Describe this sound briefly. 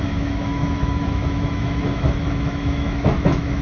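Inside a Bombardier Flexity 2 tram running along the track: a steady low rumble with a constant hum from the running gear, and an occasional sharp knock from the wheels on the rails.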